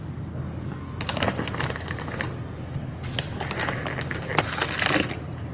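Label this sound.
plastic bag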